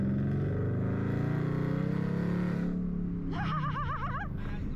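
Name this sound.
car engine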